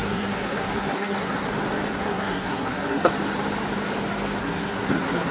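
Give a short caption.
Steady mechanical whir with a low hum, like running cooling fans.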